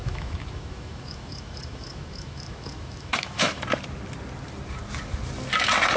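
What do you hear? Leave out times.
Hoe blade chopping into soil.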